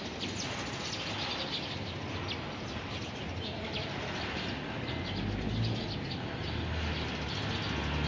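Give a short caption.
A flock of Eurasian tree sparrows chirping continuously, with wing flutters as birds fly up and land.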